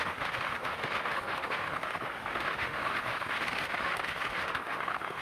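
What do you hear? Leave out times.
Steady rushing noise of wind on the microphone, mixed with breaking surf.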